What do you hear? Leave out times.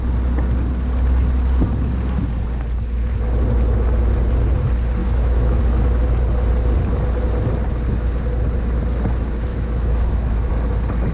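Off-road vehicle driving along a snowy track: engine running steadily, with heavy wind rumble on the microphone.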